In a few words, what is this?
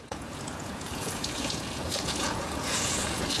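pouring liquid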